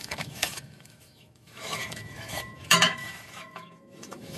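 Metal clinks and knocks as a Jeep fan clutch and its fan are lifted out and handled, with one sharp knock about three seconds in that leaves a ringing tone for over a second.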